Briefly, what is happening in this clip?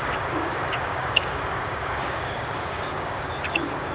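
Marsh ambience.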